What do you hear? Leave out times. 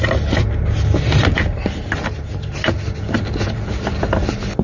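Irregular metallic clicks and clinks as a socket holding a taped-in bolt taps and scrapes against the steel brake booster bracket while being worked toward its bolt hole.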